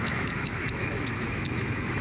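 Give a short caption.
Small motorcycle engine running steadily while riding over a rough dirt road, with occasional light clicks and rattles.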